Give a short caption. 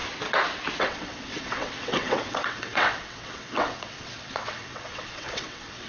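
Plastic magnetic stamps of a toy magnetic sketch pad tapping and clicking on its drawing board as they are pressed on and picked up. Scattered light taps.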